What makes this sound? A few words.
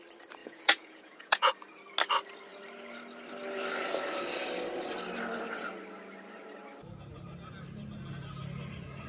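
toy gun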